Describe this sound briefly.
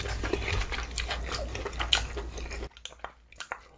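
Eating sounds: spoon and chopsticks clicking and clinking against the hot pot and bowl, with wet slurping of brothy bulgogi hot pot and glass noodles and some chewing.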